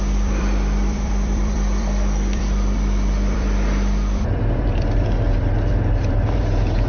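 A steady low hum, then about four and a half seconds in, a low, uneven rumble inside a car's cabin.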